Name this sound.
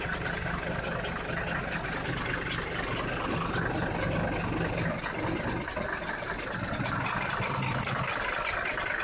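diesel engine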